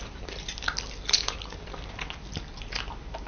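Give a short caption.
A mouth chewing Hubba Bubba bubble gum: quiet, irregular wet smacks and clicks.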